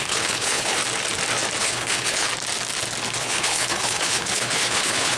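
Apple slices tumbling inside an air-filled zip-top plastic bag being shaken to coat them in cinnamon: a steady rush of many small rattles and plastic rustles without a break.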